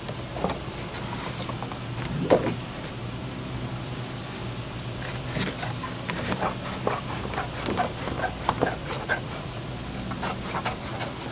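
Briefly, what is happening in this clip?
Hand snips cutting chipboard: irregular crunching snips with the board rustling and flexing as it is trimmed.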